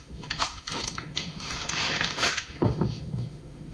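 Margarine being unwrapped and handled over a stainless steel pan: faint crinkling of the wrapper with small clicks, and one soft knock about two and a half seconds in.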